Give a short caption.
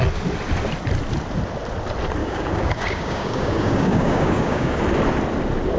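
Whitewater rapids rushing and splashing around an inflatable raft, with wind buffeting the action camera's microphone.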